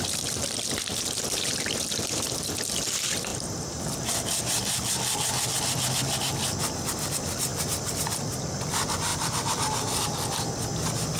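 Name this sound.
scrubbing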